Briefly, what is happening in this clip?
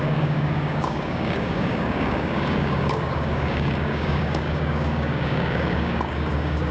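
Low, steady droning background noise with faint tennis ball strikes scattered through it during play on a clay court.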